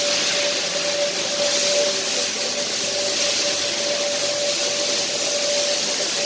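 Machinery of an HDPE pipe manufacturing line running: a steady hiss with a constant mid-pitched whine that drops out briefly now and then.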